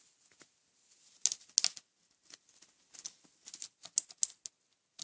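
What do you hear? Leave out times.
Small glass stink-bomb ampoules clicking against each other and tapping on the tabletop as they are handled and set down: a scatter of sharp light clicks.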